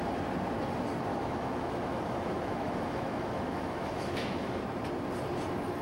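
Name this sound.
freight train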